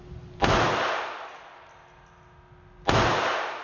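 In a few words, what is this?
gunshot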